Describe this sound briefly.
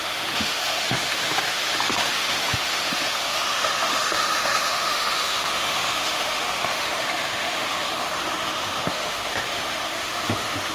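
Ground meat and sliced hot dogs sizzling steadily in a pot while a wooden spoon stirs them, with a few sharp clicks.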